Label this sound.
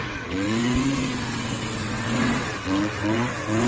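string trimmer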